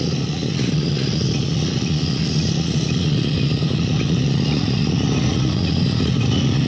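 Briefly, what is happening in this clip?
Motorcycle engine running steadily as the bike approaches, growing gradually louder.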